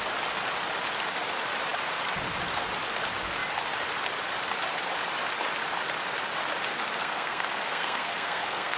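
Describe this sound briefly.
Steady rain sound, an even hiss with faint scattered drop ticks, used as the masking track laid over subliminal affirmations.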